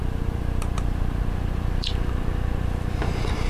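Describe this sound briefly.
Computer mouse clicking: a few spaced clicks, most heard as a quick press-and-release pair.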